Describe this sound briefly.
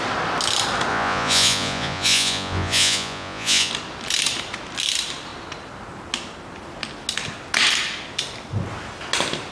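Ratchet wrench being swung back and forth on a bolt, each stroke giving a short burst of ratchet clicking.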